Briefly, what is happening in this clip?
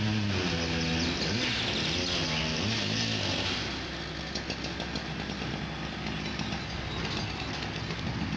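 An engine revving up and down.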